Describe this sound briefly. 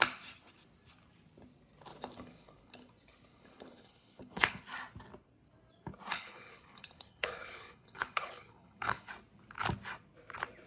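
Kitchen cooking sounds.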